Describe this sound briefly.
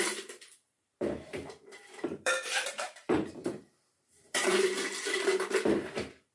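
Steel tins and ice clinking and clattering as a two-piece cocktail shaker is filled and handled.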